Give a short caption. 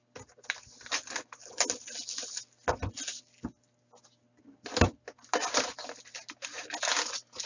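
Plastic shrink wrap and foil card-pack wrappers crinkling and tearing as a box of hockey cards is slit open and a pack ripped apart, in irregular rustling bursts with sharp clicks.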